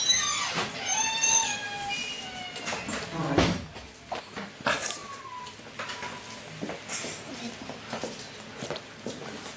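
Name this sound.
child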